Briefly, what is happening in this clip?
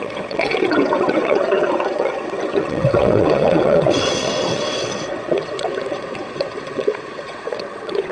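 Scuba diver breathing through a regulator underwater: a short hiss of each inhalation.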